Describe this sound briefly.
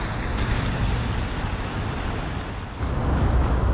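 Road traffic passing on a city street.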